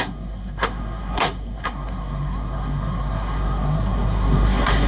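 Kenwood XD-351 mini hi-fi playing a cassette on its working deck B: a steady mains hum with tape hiss that grows steadily louder, and a few sharp clicks, two near the end. Deck B plays, unlike deck A, whose drive belt has come off.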